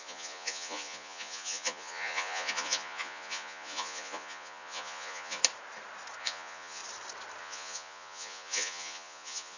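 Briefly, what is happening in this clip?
Irregular metallic clicks, clinks and scraping as a brake caliper piston wind-back tool is worked against the piston of a Toyota Corolla rear brake caliper, turning the piston back into its bore.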